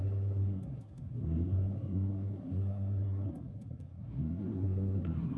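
Bumboat's diesel engine revving up and easing off several times as the boat is manoeuvred in alongside a jetty, with a few faint clicks.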